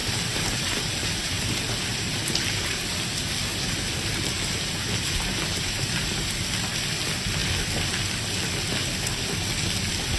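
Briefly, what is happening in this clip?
Heavy rain pouring steadily onto stone paving, with water running over the street surface.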